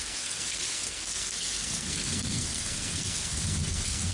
Carrer de les Eres, Masriudoms, Tarragona, Spain - Masriudoms Foothills Thunderstorm
Recorded with a pair of DPA 4060s into a Marantz PMD661